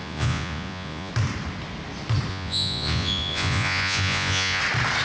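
Basketball being dribbled on a gym's hardwood floor: low bounces about once a second at first, coming quicker in the second half. A couple of short high squeaks about three seconds in.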